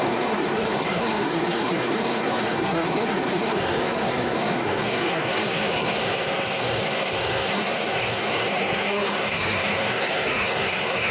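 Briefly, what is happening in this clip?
FMB Omega semi-automatic hydraulic band saw running and cutting through solid metal bar: a steady, loud machine noise with a thin high whine.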